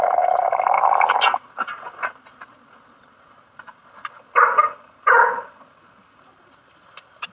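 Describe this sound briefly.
Hot water running from a samovar's tap into a glass teapot, a steady pour whose tone rises gradually as the pot fills and cuts off suddenly when the tap is closed. A few short clatters come before it.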